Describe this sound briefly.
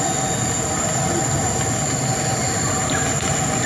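Forest ambience.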